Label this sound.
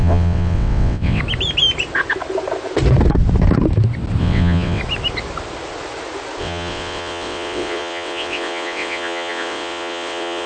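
puppy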